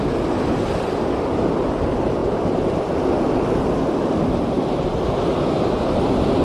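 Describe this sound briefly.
Sea surf breaking and washing over the rocks close by, a steady rushing, with wind buffeting the microphone.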